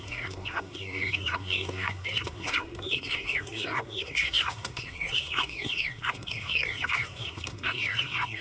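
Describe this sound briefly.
A flock of caged chickens calling: many short, high calls overlapping without pause, over a steady low hum.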